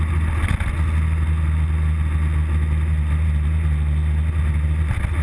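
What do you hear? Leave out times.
Motorcycle engine running at steady cruising speed, a loud low drone under road and wind noise.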